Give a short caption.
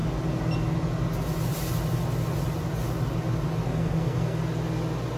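Steady low machine hum with a few steady tones.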